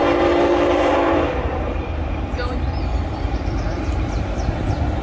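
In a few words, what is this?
freight train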